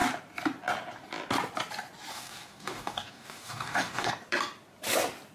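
Cardboard packaging being opened by hand and a porcelain coffee-to-go cup taken out: irregular rustling and scraping, with a few sharp knocks. The loudest knock comes near the end.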